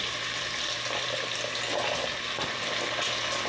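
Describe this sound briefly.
Chopped bacon sizzling in its rendered fat in a cast iron Dutch oven as diced onion and jalapeños are scraped in with a wooden spoon, with a few light knocks.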